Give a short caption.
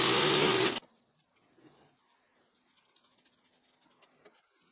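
A small engine running loudly in two spells, each cut in and out suddenly.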